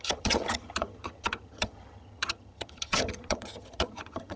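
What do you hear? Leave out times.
Irregular clicks, taps and scrapes of a screwdriver working at the plastic shifter linkage pin, picking off what is left of the old, failed shifter cable bushing. A few clicks are louder.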